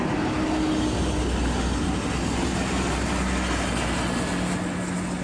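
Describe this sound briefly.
A diesel multiple-unit train passing at speed: the noise swells, peaks and fades away, and its engine tone drops in pitch as it goes by.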